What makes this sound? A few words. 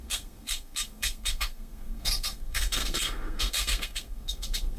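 rotary encoder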